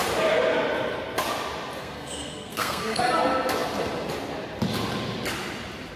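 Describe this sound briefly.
Badminton rackets striking a shuttlecock in a fast doubles rally.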